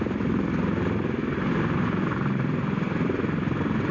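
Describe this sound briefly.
CH-53K King Stallion heavy-lift helicopter hovering close by, its rotor and three turboshaft engines running loud and steady with a thin high whine.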